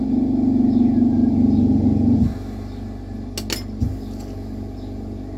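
A steady mechanical hum that cuts off abruptly about two and a half seconds in, followed by a couple of light clicks and a low knock.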